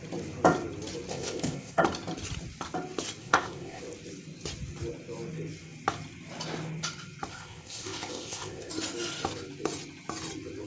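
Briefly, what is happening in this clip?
A spatula stirring and scraping flour frying in ghee around a metal kadai.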